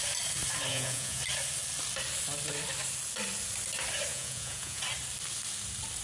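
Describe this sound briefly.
Meat, seafood and vegetables sizzling steadily on a tabletop grill pan, with scattered sharp clicks and knocks of metal chopsticks against the pan and dishes.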